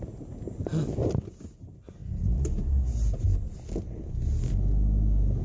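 A 2001 Subaru Legacy GT's engine rumbling and revving under load as the car is driven off-road, with a few clicks early on and a sharp knock about three and a half seconds in.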